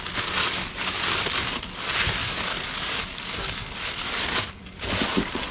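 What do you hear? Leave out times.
Clear plastic wrapping crinkling and rustling continuously as hands grip and lift a heavy boxed inverter.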